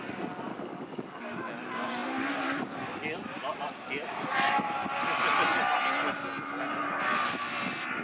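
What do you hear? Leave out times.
Racing cars' engines running hard as they lap the circuit, the engine note rising and falling.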